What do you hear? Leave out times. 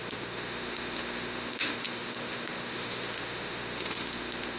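Small clicks of a Pentax Super-A's ASA/ISO film-speed dial being turned by hand through its detents.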